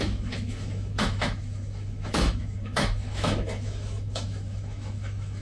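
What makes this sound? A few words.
curtain rod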